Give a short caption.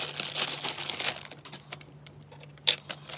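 Close-up crinkling and rustling of a clear plastic packaging sleeve as an Apple Pencil cover is drawn out of it. Scattered light taps and clicks of things set down on the desk come through, over a low steady hum.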